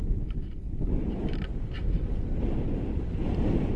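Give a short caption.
Airflow buffeting an action camera's microphone in flight under a tandem paraglider: a loud, steady low rumble.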